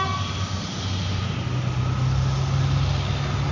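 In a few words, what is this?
train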